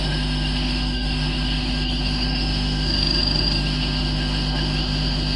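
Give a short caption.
Steady night chorus of insects trilling continuously, with a steady low hum underneath.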